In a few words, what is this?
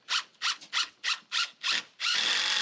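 chicken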